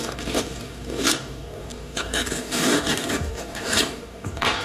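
A box being handled and pried at by hand: rubbing and scraping with a few sharp clicks and knocks.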